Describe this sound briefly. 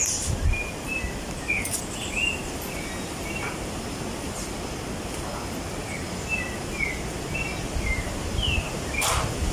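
Birds chirping, with many short high calls scattered over a faint outdoor hiss.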